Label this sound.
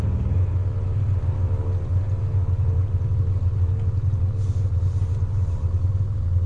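outboard motor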